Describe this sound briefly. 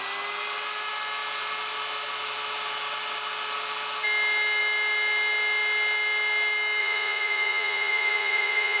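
Electric wood router switched on: its motor spins up within a moment to a steady high whine and runs at speed, with a couple of brief dips in pitch.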